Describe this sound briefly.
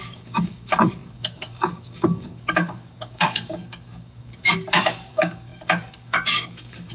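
Rear drum brake star-wheel adjuster on a 1948 Chevrolet clicking notch by notch as a screwdriver through the backing-plate access hole turns it, its spring steel tab snapping over the cogs.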